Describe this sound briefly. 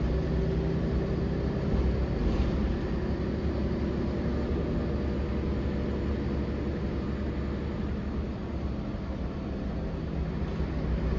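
Interior sound of a 1999 Volvo B10L low-floor bus driving: the rear-mounted engine runs under a steady low rumble, its note rising and falling a few times as the bus picks up and eases off speed, with road and body noise in the cabin.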